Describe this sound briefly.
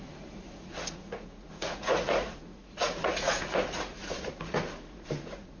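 Scattered light knocks, clicks and clatters of a cat playing with objects.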